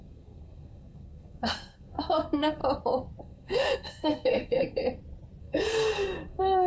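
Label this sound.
voice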